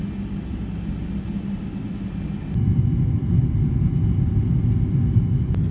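Jet engine and airflow rumble of a Boeing airliner heard from inside the cabin, steady and low, first while the plane is on the ground. About two and a half seconds in it jumps louder as the plane is airborne and climbing.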